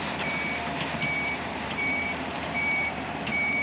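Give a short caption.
Skid steer engine running steadily as the machine works dirt.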